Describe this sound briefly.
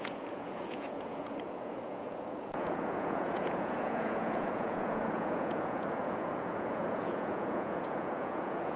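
Steady rushing noise of movement over snow.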